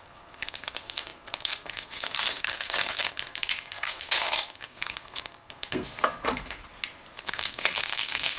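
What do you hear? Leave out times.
A chocolate chip snack-bar wrapper being handled and opened.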